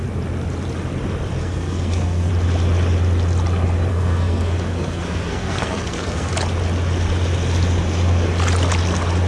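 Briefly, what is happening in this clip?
Sea water lapping and splashing right at the microphone.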